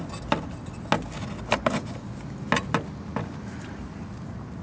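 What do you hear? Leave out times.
A handful of sharp clicks and light knocks as a plastic go-kart nose fairing is handled and fitted onto its metal tube frame, over a low steady hum.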